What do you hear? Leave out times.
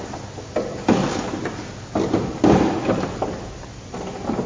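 A series of irregular knocks and clunks, about eight, each dying away quickly.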